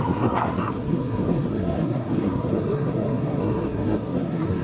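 Steady distant jet roar from the Red Arrows' nine BAE Hawk T1 jets, each with a single Adour turbofan, flying in formation overhead, mixed with wind buffeting the microphone.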